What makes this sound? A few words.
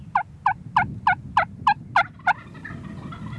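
wild turkey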